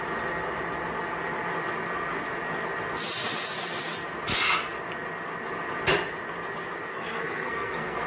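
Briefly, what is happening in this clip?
Production lathe with a Hall collet chuck running steadily with a faint high whine.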